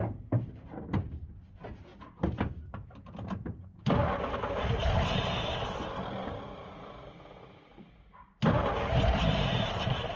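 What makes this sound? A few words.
engine cranking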